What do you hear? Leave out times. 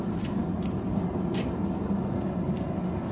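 Propane forge burners running, a steady low-pitched rushing noise, with a few light metallic clicks.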